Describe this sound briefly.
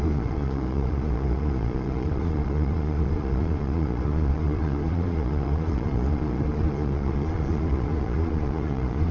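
Steady cabin rumble inside an Airbus A220-300 airliner, its Pratt & Whitney PW1500G geared turbofans running, with a constant hum in the rumble.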